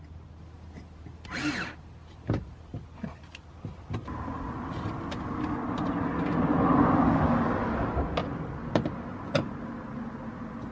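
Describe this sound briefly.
Scattered clicks and light knocks of a plastic speaker adapter ring and its screws being handled and hand-tightened into a car door's inner metal panel, over a steady low hum.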